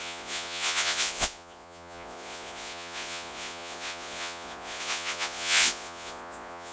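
Brown paper bag crinkling and rustling in uneven bursts as a dog bites and tugs at it, held in a hand. There is one sharp click about a second in.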